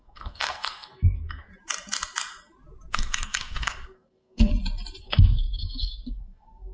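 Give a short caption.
Tape-laminated paper craft pieces handled by hand: scattered crinkles and rustles with soft taps on the table.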